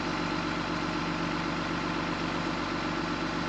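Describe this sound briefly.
Flatbed rollback tow truck's engine idling steadily.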